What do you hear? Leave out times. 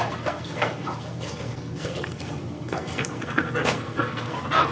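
Dog panting close to the microphone: a run of quick, short breaths.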